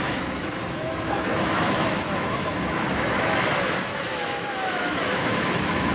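Egg Dance ride (Technical Park Apollo 2000) in motion, giving a steady mechanical running noise. A high hiss swells and fades every second or two, and faint gliding tones come and go.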